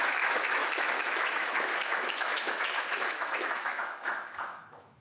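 Audience applauding, with steady clapping that thins out and dies away in the last second.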